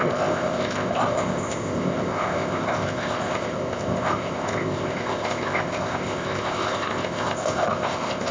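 Wire balloon whisk beating runny cake batter in a plastic bowl by hand: a steady wet swishing, with a few clicks of the wires against the bowl about a second in and again near the end.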